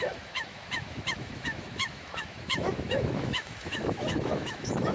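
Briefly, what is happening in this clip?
Waterfowl calling.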